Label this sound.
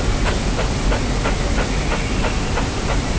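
ticking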